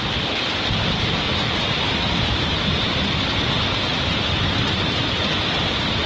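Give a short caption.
Heavy thunderstorm rain pouring down steadily as an even, dense hiss.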